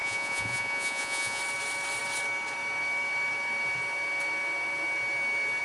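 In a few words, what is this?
brush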